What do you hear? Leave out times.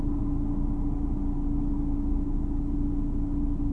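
Car idling at a standstill: a steady low rumble and hum.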